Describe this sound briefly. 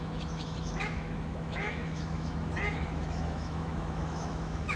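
Birds calling in the open air.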